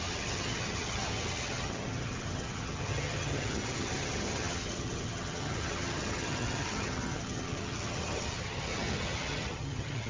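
Belt-driven buffing machine running with a steady motor hum while an aluminium wheel hub is pressed against the spinning polishing wheel. The rushing hiss of the work eases and swells every two to three seconds as the piece is turned and re-pressed.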